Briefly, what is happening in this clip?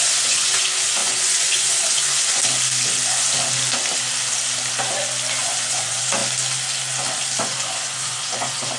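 Chopped onions sizzling and frying in hot oil in a nonstick pan, stirred with a spatula that clicks and scrapes against the pan.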